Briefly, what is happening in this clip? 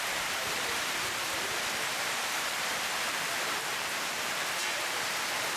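Hail mixed with heavy rain pelting a paved courtyard and roofs.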